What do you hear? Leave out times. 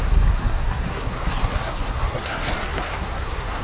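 Outdoor river ambience: wind rushing on the microphone over the wash of river water.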